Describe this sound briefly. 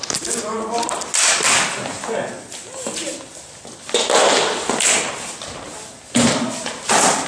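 Hard training sticks striking in stick-fighting sparring: about ten loud, sharp strikes at irregular intervals, several coming in quick pairs, as blows are exchanged.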